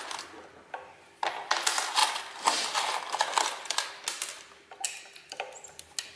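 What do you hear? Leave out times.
Metal tools and hardware clinking and rattling, as when wrenches and bolts are handled while unbolting metal equipment. The clatter comes in three spells with short pauses.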